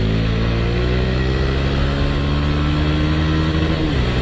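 Motorcycle engine accelerating, its pitch rising steadily, then dropping suddenly near the end as it shifts up a gear.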